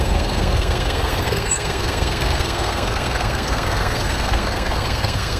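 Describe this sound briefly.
Dense rush-hour traffic close around a bicycle: bus, jeepney and motorcycle engines idling and running slowly, a steady mix of motor noise over a low rumble.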